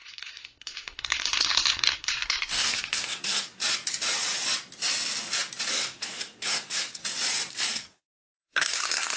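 Aerosol spray-paint can hissing in many short, uneven bursts, as for graffiti being sprayed onto a wall, with a brief pause near the end.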